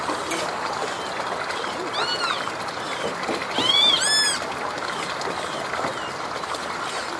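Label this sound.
animal call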